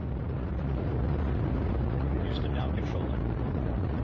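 Space Shuttle Atlantis's two solid rocket boosters and three main engines during ascent: a steady, deep rocket noise with no breaks.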